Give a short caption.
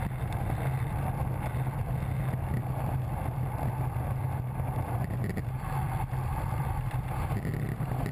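Steady, loud wind rush buffeting the microphone of a bicycle-mounted camera on a fast road-bike descent.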